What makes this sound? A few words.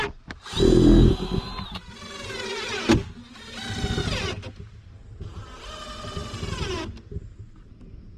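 power tool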